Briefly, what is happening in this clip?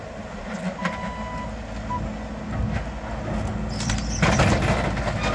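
Compact track loader's diesel engine running under load, its reversing alarm beeping on and off in short runs. Sharp knocks and cracks come throughout.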